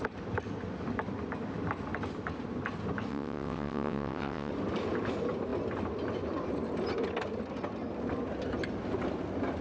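Narrow-gauge train of open wooden passenger wagons rolling slowly past close by: a steady rumble with an irregular run of sharp wheel clicks and rattles, about one or two a second.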